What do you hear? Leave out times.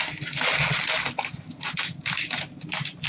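A stack of trading cards handled and flipped through by hand.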